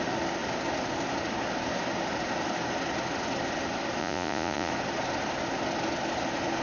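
A pair of Class 37 diesel-electric locomotives idling, their English Electric V12 engines giving a steady drone with a few held tones.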